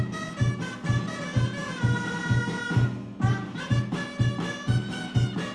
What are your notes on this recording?
Ensayo semanal de los Grallers de Sant Bartomeu.